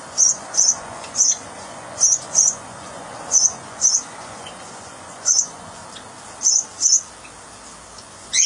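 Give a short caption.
Birds chirping.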